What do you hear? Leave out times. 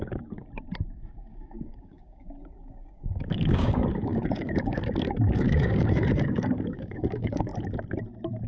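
Scuba diver breathing through a regulator underwater.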